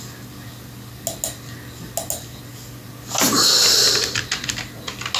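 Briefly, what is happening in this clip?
Computer mouse and keyboard clicks while a lineup is edited on screen.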